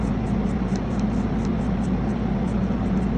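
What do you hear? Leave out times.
Flat paintbrush dabbing and brushing thick paint onto paper in short, irregular strokes, over a steady low hum.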